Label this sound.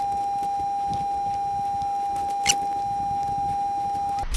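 tone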